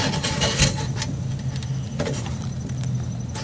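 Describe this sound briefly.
Fingers rubbing and scraping on a furnace igniter's rubber wire boot and its rusty sheet-metal mounting bracket, with scattered small clicks and a faint steady low hum underneath.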